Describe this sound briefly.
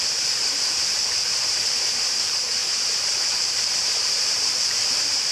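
Flowing water rushing steadily, under a constant high-pitched chorus of cicadas.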